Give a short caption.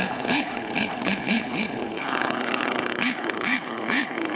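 HPI Savage X 4.6 nitro RC monster truck's small 4.6 cc two-stroke glow engine revving in short, repeated throttle blips.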